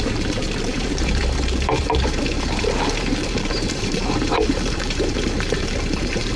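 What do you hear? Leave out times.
Steady running, trickling water, with scattered sharp clicks and knocks.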